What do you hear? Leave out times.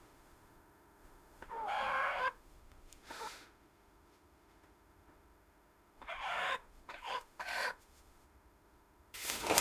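A hen gives about four short calls.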